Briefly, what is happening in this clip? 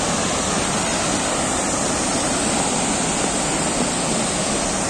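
Steady, unbroken rush of a tall jungle waterfall and the rocky cascades and stream below it.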